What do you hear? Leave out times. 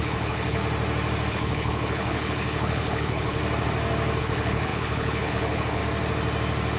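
Steady running of a portable car-shell scrap baler's engine and hydraulic power unit as its grab arm lowers a scrapped car body into the press box.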